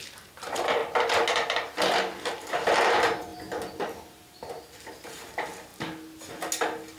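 Folding aluminium ladder being unfolded and set down: metal rattling and clanking, loudest about two and a half seconds in, then a few lighter knocks as it is shifted into place.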